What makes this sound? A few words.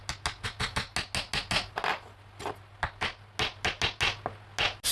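sandpaper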